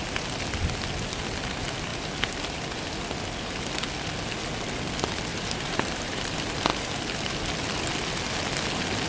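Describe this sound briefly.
Steady rain pattering on a window, with a wood fire crackling and popping now and then.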